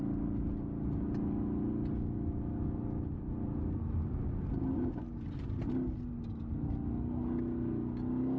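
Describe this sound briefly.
Car engine accelerating hard.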